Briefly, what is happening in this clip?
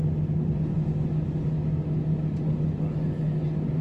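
Steady cabin drone of a jet airliner taxiing: engine hum and rush with a strong low steady tone.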